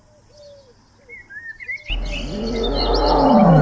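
Birds chirping faintly, then about two seconds in a tiger's roar starts and swells, its pitch falling as it grows louder toward the end.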